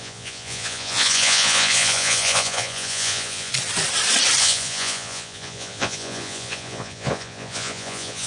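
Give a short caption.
Wet, foamy paste squished and squeezed by gloved hands, with a porous block pressed through it.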